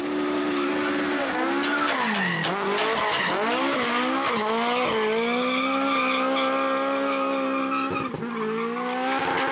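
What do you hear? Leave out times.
Rally car engines at full throttle, one car after another, revving hard and changing gear.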